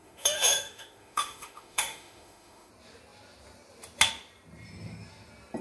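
Kitchen clatter: a series of sharp clinks and knocks of cookware and utensils, spread over several seconds, the loudest about four seconds in.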